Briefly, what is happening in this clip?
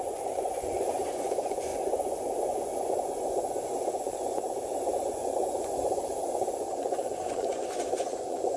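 Steady whirring of the electric motor and gear drive of an RC Hino 500 dump truck as it climbs a dirt slope carrying a load of soil.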